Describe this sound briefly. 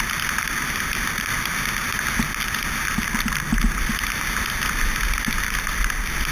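Mountain bike tyres rolling fast over a wet dirt track: a steady hiss of tyres and water spray, with many small sharp clicks of grit and drops hitting the bike and frame throughout.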